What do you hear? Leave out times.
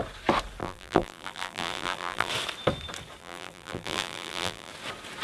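Wooden poles knocking and scraping against each other as they are stood upright against a pole shelter frame, with dry leaves rustling underfoot.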